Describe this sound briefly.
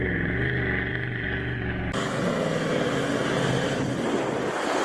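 Toyota LandCruiser 79 Series V8 turbo diesel engine working on a sand track, its revs rising and falling.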